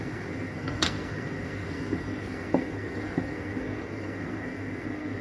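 Jaggery syrup with lemon pieces simmering in an aluminium kadhai on a gas stove: a steady hiss with a low hum, and two faint clicks about a half and two and a half seconds in.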